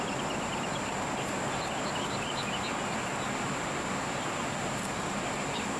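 Wild birds chirping in several short runs of quick high notes, over a steady high-pitched whine and a light hiss of outdoor background noise.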